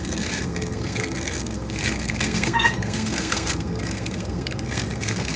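Plastic produce packaging crinkling and rustling as the packs of cherry tomatoes are handled, a dense irregular crackle over a steady low background hum. A brief high chirp sounds about two and a half seconds in.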